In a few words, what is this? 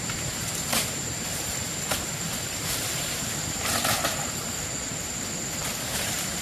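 clicks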